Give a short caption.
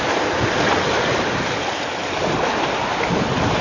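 Sea waves washing with wind across the microphone.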